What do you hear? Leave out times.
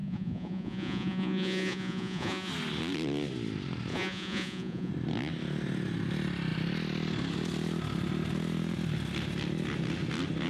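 Husqvarna FC450's single-cylinder four-stroke engine revving hard on a supercross track, its pitch rising and falling over and over as the throttle is opened and chopped through jumps and turns, with clatter between the revs.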